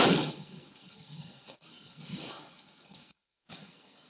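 Computer mouse clicks, a few faint single clicks and a quick pair near the end, as folders are opened. A short, louder rush of noise at the very start and a softer one later, with the sound cutting out completely for a moment a bit past three seconds in.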